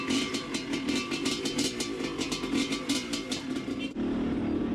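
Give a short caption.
Motorcycle engine running.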